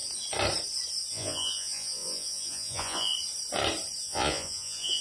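Newly farrowed sow grunting: a series of short, low grunts, roughly one every half second to a second, over a steady high hiss.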